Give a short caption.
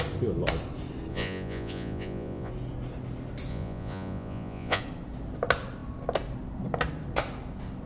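Othello discs clicking as they are set down and flipped on a plastic board, mixed with presses of a game clock's buttons: about twenty sharp, irregular clicks.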